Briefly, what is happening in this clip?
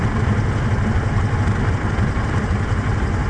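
Open-cockpit biplane's piston engine and propeller running at low power as the plane rolls along the runway, with wind rushing over the cockpit.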